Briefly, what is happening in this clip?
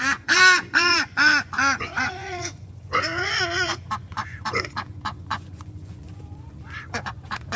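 Chickens clucking and squawking.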